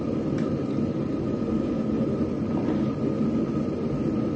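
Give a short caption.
Gram-flour batter fritters (phulkis) frying in a pan of hot oil with a steady sizzle. A few faint light ticks come as more batter goes in.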